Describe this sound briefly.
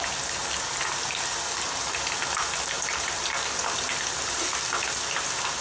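Cornflour-coated soya chunks deep-frying in hot oil: a steady sizzle with scattered pops and crackles as more pieces are dropped into the oil.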